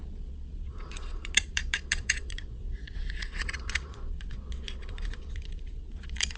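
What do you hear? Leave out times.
Small plastic dolls and hard plastic clip-on dresses being handled: scattered sharp plastic clicks and snaps, some in quick runs of ticks, with light rustling between them. A faint steady hum lies underneath.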